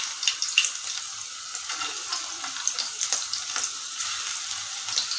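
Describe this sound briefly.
Raw beef kofta meatballs deep-frying in hot oil, a steady sizzle full of small crackles that gets a little louder as more meatballs go in.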